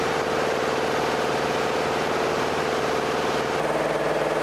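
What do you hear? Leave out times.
Steady machine hum with several held tones, its pitch and mix changing abruptly several times.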